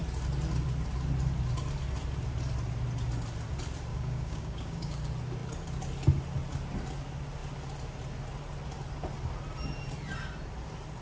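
Water dripping and splashing into a shampoo basin from wet hair, with hands rubbing and scrubbing the wet hair and scattered small clicks. A low hum is heavier in the first few seconds, and a single sharp knock comes about six seconds in.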